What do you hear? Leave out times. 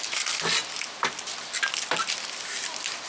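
Scattered clicks, scuffs and knocks as a car wheel and tyre are handled and pulled off the hub studs.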